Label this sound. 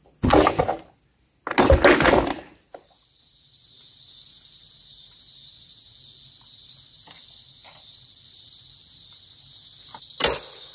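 machete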